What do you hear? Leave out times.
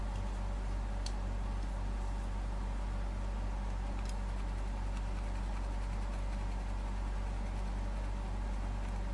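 A steady low hum with a string of evenly spaced overtones.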